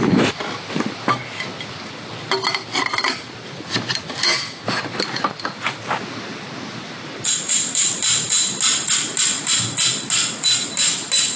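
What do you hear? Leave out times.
Canvas tarp rustling and flapping as it is handled and spread out.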